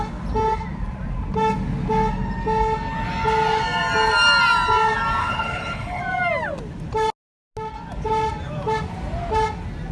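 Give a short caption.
Car horn honking in a quick run of short toots.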